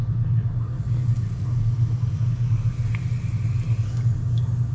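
Battered bluegill being lowered into the hot oil of an electric deep fryer as a test piece, a faint sizzle starting about a second in, over a steady low hum that is the loudest sound.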